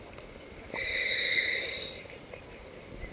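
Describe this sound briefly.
A scuba diver breathing through a regulator.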